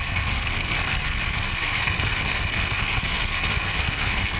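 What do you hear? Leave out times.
BMW E46 M3's straight-six engine running hard at track speed, heard inside the cabin under loud, steady wind and road noise.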